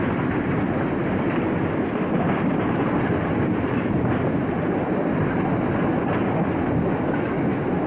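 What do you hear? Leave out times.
Steady running noise of a moving train heard from on board, its wheels running on the rails.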